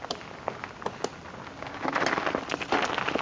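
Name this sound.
footsteps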